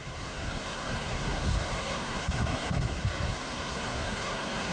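Fountain jets spraying and splashing down into the pond basin: a steady rushing hiss of falling water. Low gusts of wind rumble on the microphone now and then.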